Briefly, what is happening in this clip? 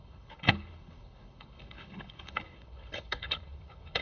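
Scattered wooden knocks and clicks from a log being shifted and wedged into place on a sawmill bed.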